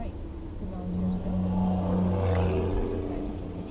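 Road and engine noise heard from inside a moving car as an oncoming truck passes: the sound swells to its loudest about two and a half seconds in, then falls in pitch and fades.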